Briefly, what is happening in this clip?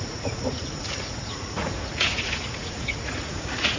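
Chickens clucking over a steady high insect buzz.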